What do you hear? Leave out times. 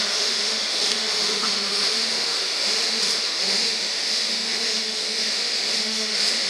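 A full start gate of motocross bikes with their engines running together, a steady mass of engine noise with a slightly wavering pitch while the riders wait for the gate to drop.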